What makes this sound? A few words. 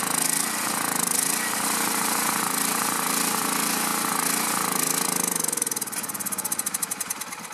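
generator engine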